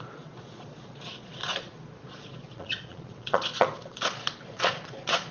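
Knife cutting green onion on a cutting board: a regular series of short cuts, about two a second, starting a little past halfway in.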